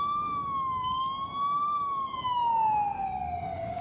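Police car siren wailing loudly. Its pitch wavers up and down for the first two seconds, then slides down in one long fall and starts to climb again at the very end.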